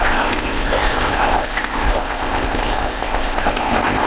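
Pivot mountain bike riding down a loose, rocky trail: tyres running over loose marble-like stones with a continuous rattle and many sharp clicks and knocks.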